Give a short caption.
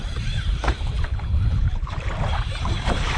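Wind buffeting the microphone over the rush and slap of choppy sea water splashing against a kayak's hull as it moves through the swell.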